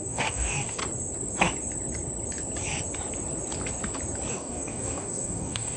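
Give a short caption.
Insects droning steadily at a high, even pitch, with scattered faint short clicks throughout.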